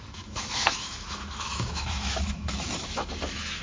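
Pages of a large hardback book being turned by hand: paper rustling and brushing, with a few small clicks.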